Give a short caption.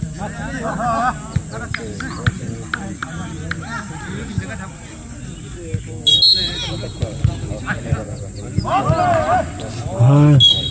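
A jokgu (foot volleyball) rally.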